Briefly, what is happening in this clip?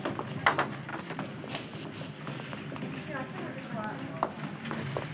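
Indistinct background voices with scattered clicks and knocks throughout, as of people moving about and handling objects.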